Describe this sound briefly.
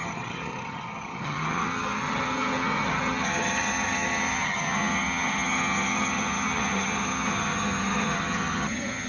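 Handheld string trimmer engine running at high speed.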